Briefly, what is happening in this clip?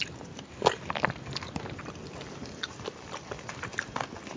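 Boiled mala crayfish (crawfish) being peeled and eaten by hand: the shells crack and snap in many sharp, irregular bursts, mixed with chewing.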